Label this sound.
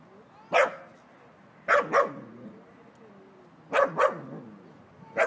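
dog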